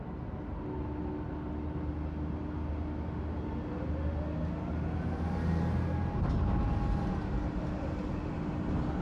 Rijeka, Croatia, Brajdica - KT Brajdica
Primorsko-Goranska županija, Hrvatska